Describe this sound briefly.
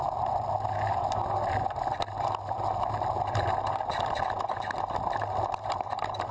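Downhill mountain bike riding down a dirt forest trail, heard from a camera mounted on the bike or rider. A steady rushing rumble of tyres and wind runs throughout, with frequent small knocks and rattles over the bumps.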